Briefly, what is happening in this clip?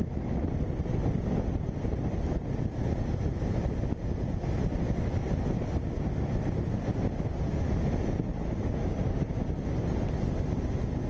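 Steady wind rush buffeting a motorcycle-mounted camera's microphone at highway speed, with the motorcycle's engine running underneath as a faint steady drone.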